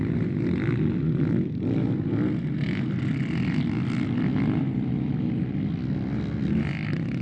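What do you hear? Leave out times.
Several sport quad bikes (ATVs) racing, their engines revving and accelerating with the pitch rising and falling as the riders work the throttle.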